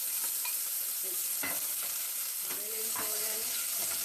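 Chopped red onion sizzling in hot oil in a metal pot as a wooden spoon stirs it. The spoon knocks against the pot a few times.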